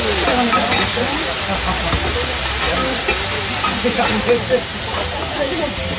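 Noodles sizzling in sauce on a flat steel griddle while two metal spatulas scrape along it and turn them, with repeated sharp clacks of metal on metal.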